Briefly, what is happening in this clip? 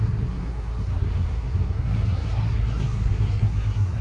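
Honeybees buzzing around an opened hive, a low steady drone.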